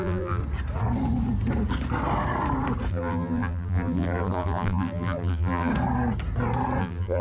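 A dog growling and barking repeatedly while it grips a bite toy in its jaws and refuses to let go.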